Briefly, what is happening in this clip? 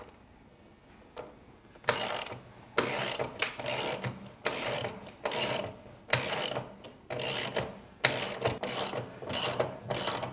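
Socket ratchet wrench driving a half-inch galvanized lag screw into a pre-drilled deck ledger.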